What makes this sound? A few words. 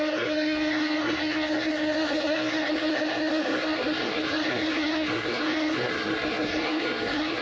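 jet engine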